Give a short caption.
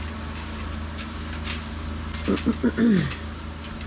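Outdoor evening ambience: a steady low rumble.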